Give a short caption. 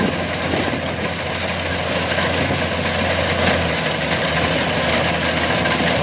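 Compact rice combine harvester running steadily as it drives through the paddy cutting rice: a constant engine hum under a dense mechanical din.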